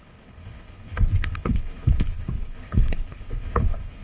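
Sea water sloshing and slapping around a speargun-mounted camera riding at the surface, heard as irregular low thumps with sharp clicks and splashes.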